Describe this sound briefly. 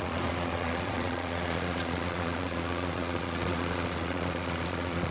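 Steady machine hum: a continuous low engine-like drone with a thin high whine above it.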